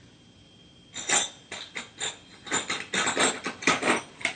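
Handling noise: a quick, irregular run of clicks and rustles starting about a second in, as small firearm parts are picked up and moved about.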